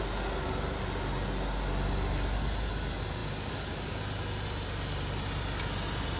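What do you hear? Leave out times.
Massey Ferguson 1135 tractor's six-cylinder diesel engine idling steadily.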